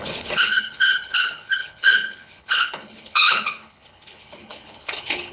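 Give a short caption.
Hand tools and metal exhaust parts clinking, knocking and scraping as a tractor's exhaust pipe and muffler are worked loose. A steady run of small knocks and scrapes, with a metal part ringing briefly now and then.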